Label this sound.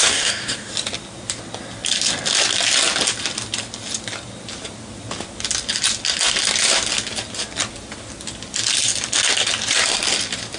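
card pack wrapper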